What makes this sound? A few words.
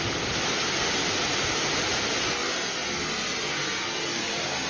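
water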